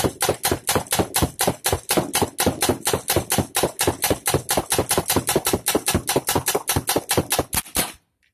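Spyder Victor semi-automatic paintball gun firing nylon riot balls in rapid fire, about six shots a second. The firing stops suddenly about seven and a half seconds in.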